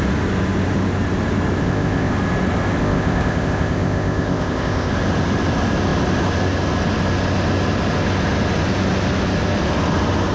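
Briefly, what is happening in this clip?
Light single-engine floatplane's piston engine and propeller running with a steady, even drone, heard from inside the cabin on the approach to a water landing.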